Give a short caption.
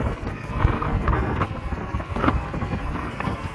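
Wind buffeting the microphone on a moving motorbike, a rough rushing that rises and falls, with engine and road noise from the bike and the surrounding traffic beneath it.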